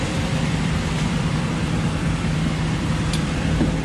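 A steady low hum, with one short sharp click about three seconds in as the locked pickup truck's door handle is pulled.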